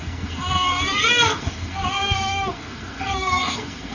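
A baby fussing in three short, high, wavering cries, the first rising and falling in pitch.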